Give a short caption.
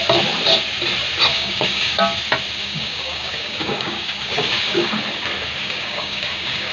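Stir-frying vegetables in a wok.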